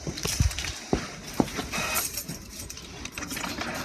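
A few light, scattered knocks and clicks, three of them in the first two seconds, with a brief faint tone about two seconds in.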